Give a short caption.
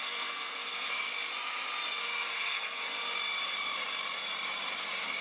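TackLife 4-inch corded mini circular saw with a 24-tooth blade cutting a long line through plywood: a steady, high motor whine over the noise of the blade in the wood.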